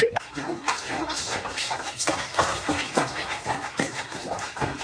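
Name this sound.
water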